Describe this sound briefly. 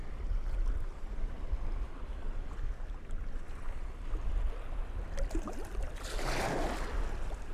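Wind buffeting the microphone in a steady low rumble over shallow saltwater lapping and sloshing. Four short swells of rushing, splashing noise stand out.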